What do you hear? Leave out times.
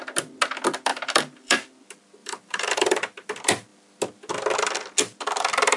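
Small magnetic balls clicking together in quick, irregular snaps, with short bursts of rattling as handfuls of balls roll and settle against each other.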